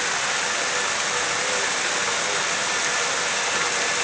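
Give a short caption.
Steady rushing and splashing of fountain water, an even hiss without breaks, with a few faint high chirps over it.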